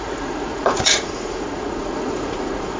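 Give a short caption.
Kitchenware clinking and knocking.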